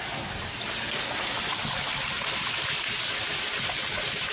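Kitchen faucet running into a bowl of diced potatoes as they are rinsed to wash off the starch, a steady hiss of water with a few faint ticks.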